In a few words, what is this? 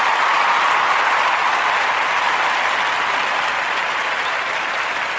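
applause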